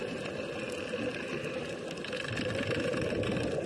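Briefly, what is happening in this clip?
Muffled underwater bubbling and rushing air, plausibly from the divers' air-fed sea-walk helmets venting, heard with the recording device underwater.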